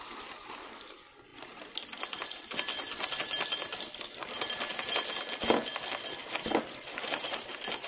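Ring-shaped cereal poured from a box into a bowl: a dense patter of pieces rattling into the bowl. It starts about one and a half seconds in and goes on for several seconds, with a couple of louder knocks near the end.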